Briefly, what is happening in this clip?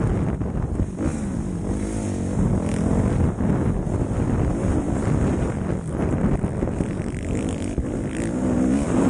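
Motocross bike engine revving hard and falling back again and again as the rider works the throttle and gears, heard close up from an onboard camera.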